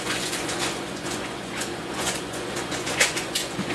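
Thin plastic bag crinkling and rustling as it is handled, a run of small irregular crackles.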